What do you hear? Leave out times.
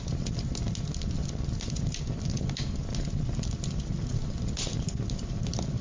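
Wood fire burning in a fireplace: a steady low rumble of flames under constant irregular crackling from the burning logs, with a few louder, sharper pops now and then.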